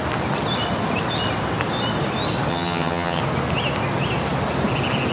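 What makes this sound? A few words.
birds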